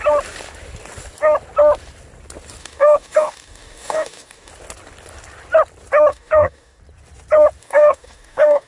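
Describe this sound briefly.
Beagle barking on the move.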